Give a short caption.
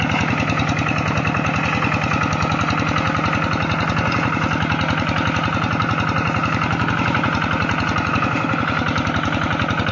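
Two-wheel walking tractor's single-cylinder diesel engine running steadily under load, a fast even beat of firing strokes, as it ploughs a muddy rice paddy on iron cage wheels.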